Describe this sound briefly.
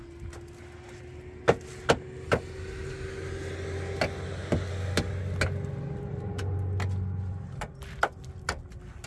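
A motor running.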